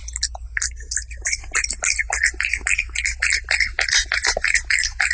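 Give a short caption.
Cat eating soft chicken-breast puree close to a microphone: rapid wet chewing clicks.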